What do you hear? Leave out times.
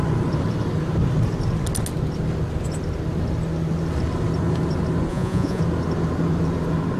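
Nissan NV200 van driving, heard from inside the cabin: a steady engine hum with tyre and road noise, and a couple of light clicks.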